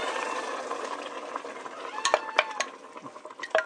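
Chicken stock sizzling and hissing as it hits hot toasted rice and orzo, the hiss dying away. In the second half a wooden spoon stirs and knocks against the metal pot a few times.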